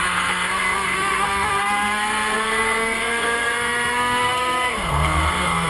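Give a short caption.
IAME X30 125cc two-stroke kart engine at racing speed, heard from on board. Its pitch climbs and holds high.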